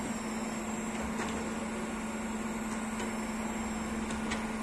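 Truck tyre-changer machine running with a steady, even hum, with a few light clicks.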